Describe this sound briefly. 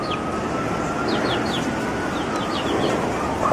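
A hen and her chicks: the chicks peep in short, high cheeps all through, with a few louder clucks from the hen.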